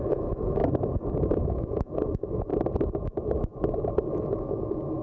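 Creek current heard from an underwater camera: a steady muffled rush with many irregular sharp clicks and ticks.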